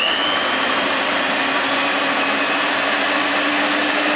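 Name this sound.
stand mixer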